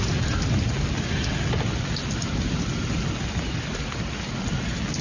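Low, steady rumble of open air just after a thunderstorm, with a faint hiss and a few faint ticks like dripping water.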